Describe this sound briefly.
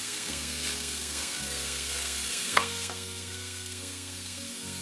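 Diced apples sizzling in a hot frying pan as a wooden spatula stirs them, with a steady hiss and sharp knocks of the spatula against the pan now and then.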